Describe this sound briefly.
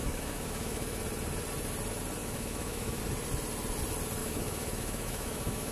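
Boat engine idling steadily over a constant hiss of wind and water.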